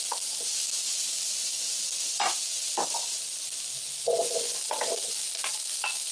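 Onion and garlic sizzling steadily in olive oil in a frying pan as butternut squash cubes are scraped out of a bowl with a wooden spoon, with a scattering of sharp knocks and clatter from the spoon and falling cubes, the loudest about two and a half seconds in.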